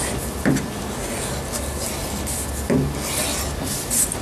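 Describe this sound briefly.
A paper template being cut with a rotary cutter on a cutting mat and pulled free by hand: scratchy rasping and rustling of paper, with a few light knocks.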